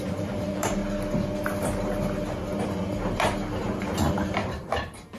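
A few faint clicks and light rustling from hands sorting fennel sprigs in a plastic bowl and laying them into a plastic box, over a steady low hum.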